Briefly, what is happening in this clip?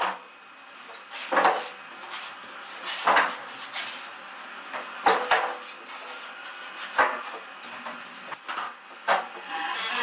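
Flat stone pieces clinking and knocking against one another as they are picked from a pile and set for wall cladding.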